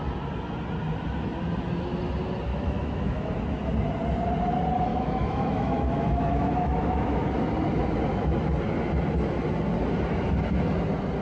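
JR 521 series electric multiple unit, two sets coupled, pulling out of the station and accelerating away. Its traction motors give a rising whine, over a steady rumble of wheels on the rails.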